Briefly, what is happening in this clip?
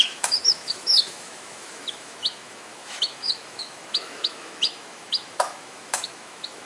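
Newly hatched chicks peeping in short, high chirps, in quick runs at times and sparser at others. Scattered clicks and rustles as a hand moves among the eggs and the dry-grass nest.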